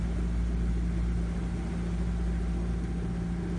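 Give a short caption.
A Macwester Seaforth sailing yacht's engine running steadily under way: a constant even hum over a low rumble.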